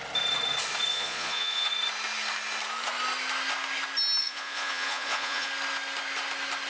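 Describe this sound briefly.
A small diesel locomotive running as it approaches with its passenger carriages, its engine note growing gradually louder.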